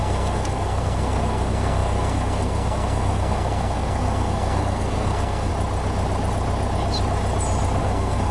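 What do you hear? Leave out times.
Piper Cherokee's piston engine and propeller running steadily at low power, heard from inside the cockpit as an even, unchanging drone.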